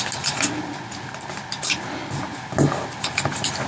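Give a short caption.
A square of origami paper being folded and creased by hand.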